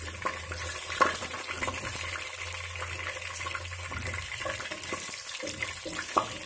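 Green chillies, curry leaves and whole spices frying in hot oil in a pot: a steady sizzle with crackles, and a spatula stirring and knocking against the pan, one sharp click about half a second in.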